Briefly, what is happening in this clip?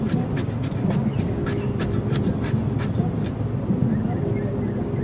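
A steel spade shovel working loose dirt into a fence post hole, breaking up clumps: many short, sharp clicks and scrapes of the blade against soil, over a steady low background noise.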